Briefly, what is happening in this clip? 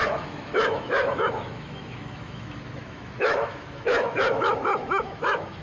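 A shepherd-type dog barking in three quick runs of four to seven sharp barks each.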